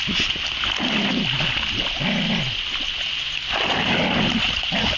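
Polish hounds growling in play, three short rough growls, the longest and loudest near the end, while water splashes as one dog thrashes in the pond.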